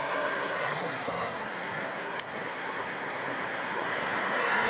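Street traffic noise mixed with wind, a steady hiss that swells near the end, with one sharp click about halfway through.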